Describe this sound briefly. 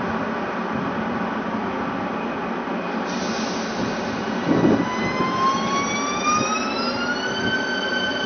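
A České dráhy class 471 CityElefant double-deck electric multiple unit moving off along the platform, its wheels rumbling on the rails.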